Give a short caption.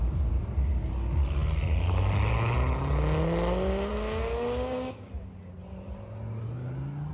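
Several cars accelerating hard away one after another, each engine climbing steeply in pitch as it revs.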